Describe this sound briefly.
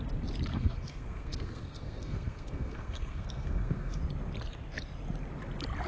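Choppy lake water lapping and sloshing against a waterproof action camera held at the surface, with small splashes and drips throughout.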